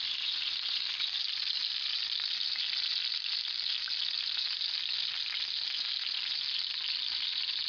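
Seasoned beef pot roast searing in hot oil in a cast-iron skillet: a steady, loud sizzle with fine crackling, the sound of a good hard sear.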